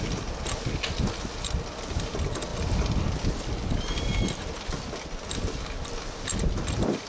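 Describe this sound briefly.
Wind rumbling on the microphone of a camera riding along on a bicycle, with frequent sharp clicks and rattles from the bike over the paved path.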